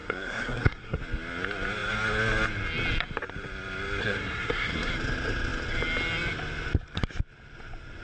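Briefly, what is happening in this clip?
KTM 300 two-stroke dirt bike engine revving up and easing off over and over as the bike is ridden along a rough trail.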